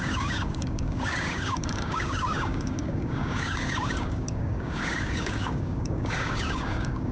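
Fishing reel being cranked to bring in a hooked striped bass, its gearing clicking and whirring in repeated bursts about once a second over a steady low rumble.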